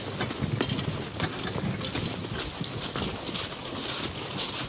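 A team of Belgian draft horses walking along a leaf-covered forest trail, their hoofbeats mixed with a steady rustle as they drag a train of loaded canoes.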